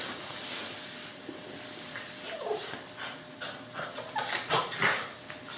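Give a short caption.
Two small dogs play-fighting on a tile floor: short whimpering vocalisations mixed with scuffling and sharp clicks, irregular throughout.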